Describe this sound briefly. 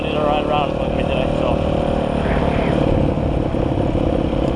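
Dirt bike engine running under way along a trail, the revs rising and falling with the throttle a few times, with heavy low rumble from wind on a helmet-mounted microphone.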